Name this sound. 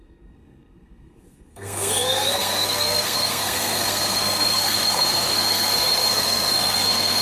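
balloon pump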